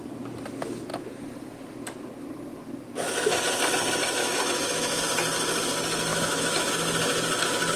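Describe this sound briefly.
LEGO Power Functions electric motor driving the hauler's winch through plastic gears.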